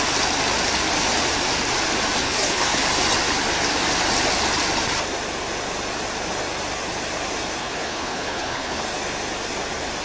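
Floodwater of a swollen river rushing past in a steady, even rush. About four and a half seconds in it cuts to a somewhat quieter take of the same running water.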